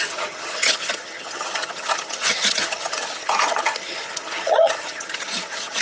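Cooking utensils knocking and clinking now and then, in short scattered clicks. One short high call rises and falls about four and a half seconds in.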